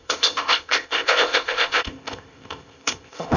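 A small homemade scooter being shaken hard by its bar, its loose parts rattling in a quick run of sharp metal clicks, several a second, then one loud knock near the end. The rattle shows that the scooter is not dialed: parts are still loose.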